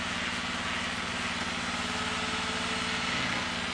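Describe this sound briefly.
A small engine running steadily, its tone shifting abruptly a few times.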